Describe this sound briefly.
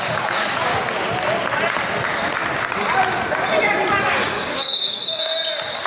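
Sounds of a basketball game in a gym: a basketball bouncing on the hardwood court and players and spectators calling out, all echoing in the large hall.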